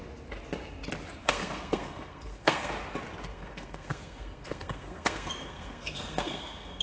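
Badminton rackets striking a shuttlecock in a fast doubles rally: a string of sharp hits at irregular intervals, the loudest about two and a half seconds in, echoing in a large sports hall. Short high squeaks of shoes on the court floor come between hits near the end.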